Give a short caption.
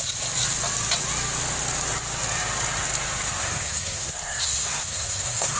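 Egg and shredded jicama frying in a metal wok, a steady sizzle with the metal spatula scraping and clinking against the pan a few times.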